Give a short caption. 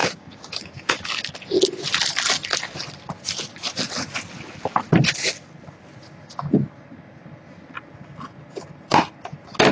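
Cardboard trading card box being opened and its foil card packs handled: irregular crinkling, tearing and sharp clicks.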